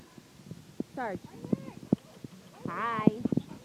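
Dog panting close to the microphone, short rough breaths in between a woman's high-pitched greetings.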